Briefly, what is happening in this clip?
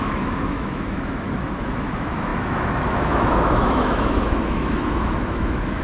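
Road traffic: cars passing one after another, about four swells of tyre and engine noise that build and fade, over a steady low rumble.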